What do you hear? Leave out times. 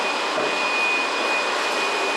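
Steady rushing noise of a running electric machine.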